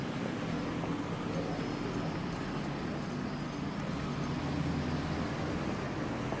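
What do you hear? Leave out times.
Street traffic ambience: a steady hum of car engines from slow, queued traffic, with indistinct voices of passers-by.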